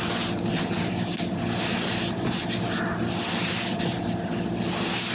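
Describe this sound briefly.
Hands kneading a soft egg-and-flour dough on a floured stone countertop: irregular soft rubbing, pressing and patting strokes.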